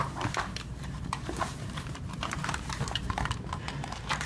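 Scattered light clicks and rustling as plastic fashion dolls are handled and moved about by hand, several small knocks a second at an irregular pace.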